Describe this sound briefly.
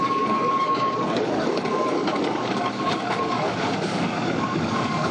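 Small narrow-gauge saddle-tank steam locomotive and its open passenger coaches passing close and running away along the track: a steady rumble of wheels on rail with light clicks from the rail joints. A thin, high, steady whine runs through it, dropping out now and then.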